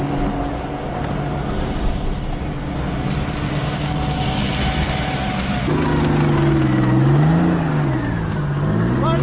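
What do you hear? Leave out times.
A vehicle engine running steadily.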